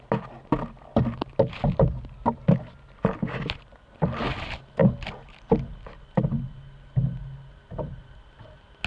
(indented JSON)
{
  "title": "Cuenca, Cuenca, España - #SoundwalkingCuenca 2015-11-19 Wooden bridge, contact mic improvisation",
  "date": "2015-11-19 13:43:00",
  "description": "Contact mic improvisation on a wooden bridge on the Júcar River, Cuenca, Spain.\nC1 contact microphones -> Sony PCM-D100",
  "latitude": "40.08",
  "longitude": "-2.14",
  "altitude": "914",
  "timezone": "Europe/Madrid"
}